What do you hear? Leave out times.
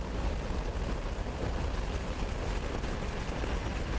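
Triumph Tiger Sport motorcycle cruising at highway speed: a steady rush of wind and road noise, with wind buffeting the helmet-mounted microphone.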